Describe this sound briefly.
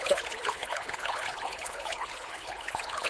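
Water spilling from a small spout into a garden koi pond: a steady trickling splash made of many small, quick droplet splashes, with no pauses.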